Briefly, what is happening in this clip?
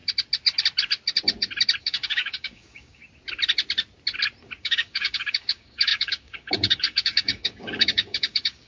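Bulbul alarm calls: rapid, repeated chirps in a near-continuous chatter.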